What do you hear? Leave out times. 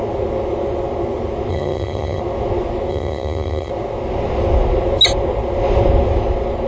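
Steady wind rumble on an outdoor microphone under a constant hum.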